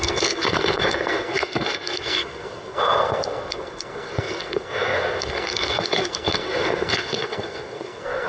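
A climber's heavy breathing, a few breaths about a second long each, over scattered crunching footsteps and clicks.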